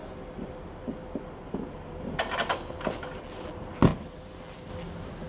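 Snowboard hitting a metal scaffolding pipe rail: a ringing metallic clatter about two seconds in, then one hard knock about three and a half seconds in, over a steady faint hum.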